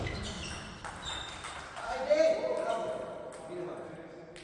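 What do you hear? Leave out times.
Table tennis ball clicking sharply off the paddles and the table in an irregular series of rallies, with a couple of heavy thuds.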